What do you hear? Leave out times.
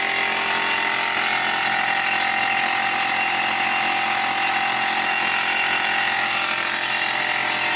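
Compressed-air spray gun and its air compressor running steadily.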